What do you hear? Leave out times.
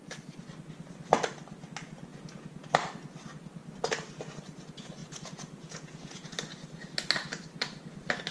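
Small cardboard box and its contents being handled and unpacked: irregular rustles, scrapes and sharp clicks, a few louder knocks among them. A low steady hum runs underneath.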